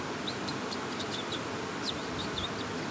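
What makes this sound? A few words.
bird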